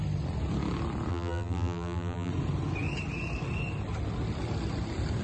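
Street traffic noise at a busy fuel station: vehicle engines running with a steady low rumble, and a short high tone about three seconds in.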